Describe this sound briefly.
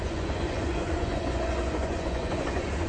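Mixed freight train cars rolling past close by.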